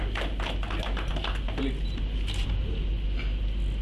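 Scattered hand clapping from a small group, a few claps a second, dying away about two seconds in, over a steady low hum.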